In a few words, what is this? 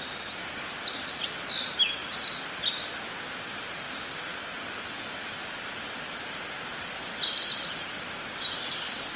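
birds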